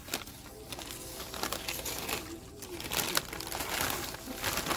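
Plastic bag crinkling as it is handled and an item is slipped back into it, in irregular rustles that get busier and louder in the second half.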